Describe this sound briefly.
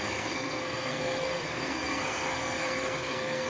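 Corded upright vacuum cleaner running steadily as it is pushed over carpet, a constant motor hum with a whine under the rush of air. A few brief low bumps now and then.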